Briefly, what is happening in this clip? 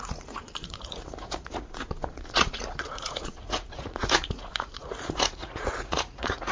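Close-miked eating sounds of a person slurping and chewing black-bean sauce instant noodles: wet, irregular mouth clicks and smacks, louder in a few stretches.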